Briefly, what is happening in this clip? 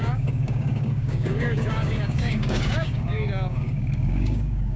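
Jeep engine running steadily at low revs while it crawls over boulders, with spotters' voices calling in the background.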